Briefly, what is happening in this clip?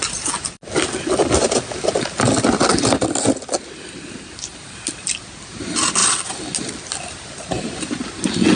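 Close-up chewing and crunching of powdery freezer-frost ice chunks.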